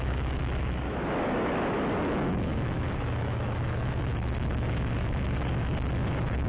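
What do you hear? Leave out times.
1940 Waco biplane's engine and propeller running steadily under loud wind rush in the open cockpit.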